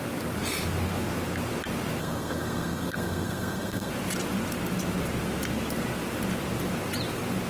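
Steady low background noise with a few small scattered clicks, one sharp click about two seconds in.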